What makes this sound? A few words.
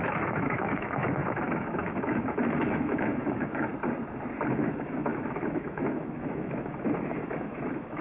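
grass rustling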